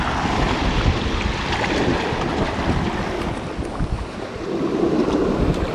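Sea surf washing and foaming around shoreline rocks, surging and easing, with wind buffeting the microphone.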